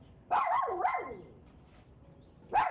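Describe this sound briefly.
Dog barking.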